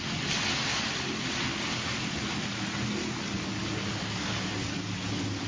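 Offshore racing powerboat's engines running flat out, a steady drone over a hiss of wind and water spray; the sound cuts off abruptly near the end.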